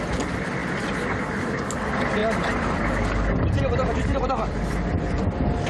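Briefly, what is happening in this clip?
A vehicle engine running with a steady rumble, heard from inside the vehicle.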